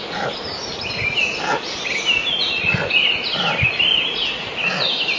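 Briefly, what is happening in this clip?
Small birds chirping and twittering, several at once, in a steady chorus of short high calls.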